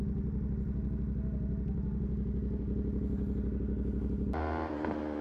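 Motorcycle engine running steadily with an even pulsing beat. About four and a half seconds in, it switches abruptly to a different, brighter engine sound.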